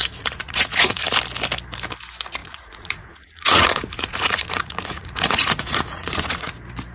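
Foil Pokémon booster pack wrapper crinkling in the hands, then ripped open with one loud tear a little over halfway through, followed by more crinkling as the cards are slid out.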